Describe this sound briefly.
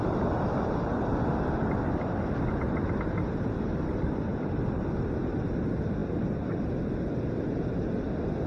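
Steady low rushing noise of wind on a bicycle handlebar camera's microphone as the bike rides along the beach, mixed with the surf breaking nearby.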